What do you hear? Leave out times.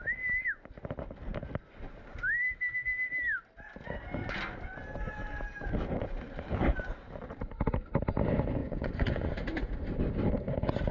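A run of four high, level whistles of different lengths.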